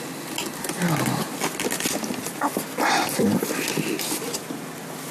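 Hands handling a laptop in its cardboard packaging box: scattered light clicks and taps, with a couple of soft rustles.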